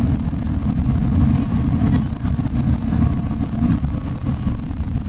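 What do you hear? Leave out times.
Steady low rumble of a long-distance coach running at highway speed: engine and tyre noise as heard inside the passenger cabin.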